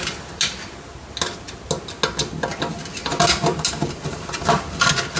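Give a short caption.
Screwdriver driving screws back into the base of a toaster: a long string of irregular small clicks and taps from the screwdriver tip and the handled toaster, with a few louder knocks.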